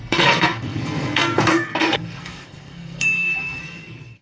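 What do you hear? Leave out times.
Hand dishwashing at a stainless steel sink: ceramic mugs, plates and plastic ware clink and knock against each other and the basin, with water splashing, in quick irregular clatter.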